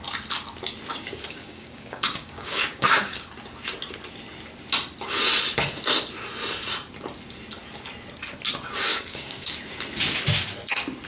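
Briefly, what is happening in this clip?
Close-miked wet eating sounds as stewed oxtail is eaten off the bone with the fingers: irregular lip smacks, sucking and chewing clicks, sometimes several in quick succession.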